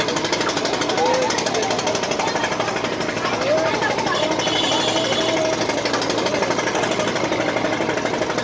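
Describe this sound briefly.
A boat's diesel engine running with a rapid, steady knocking, with people's voices over it.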